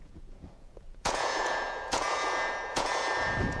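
Three 9mm pistol shots from an HK P30SK, a little under a second apart, each followed by the ringing clang of a steel target being hit. The pistol cycles the uncoated steel-case ammunition without sticking.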